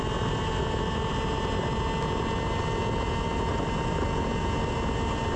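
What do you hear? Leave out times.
125 cc two-stroke TaG kart engine running at high revs, its pitch held nearly level for a long stretch.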